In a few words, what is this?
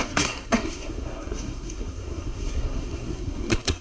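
airsoft rifle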